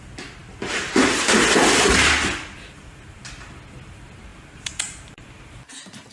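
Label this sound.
dog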